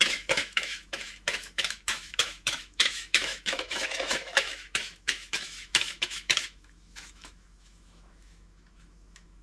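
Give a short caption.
Baking paper crinkling and a utensil scraping and clicking against a plastic mixing bowl as thick batter is scraped out into a paper-lined baking pan. The handling comes in spells.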